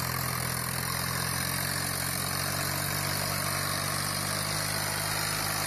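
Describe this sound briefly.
Swaraj 923 tractor engine running steadily under load while pulling a tillage implement through field soil.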